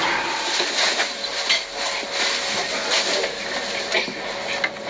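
Funicular cable car running on its track: irregular metallic clicks and clanks over a steady hiss with a faint held tone.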